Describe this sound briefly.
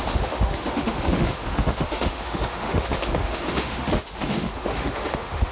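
Passenger train running at speed, heard from inside the coach: a steady low rumble with rapid, irregular clicks and knocks as the wheels run over rail joints.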